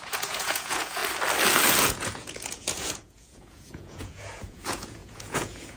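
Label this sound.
plastic bag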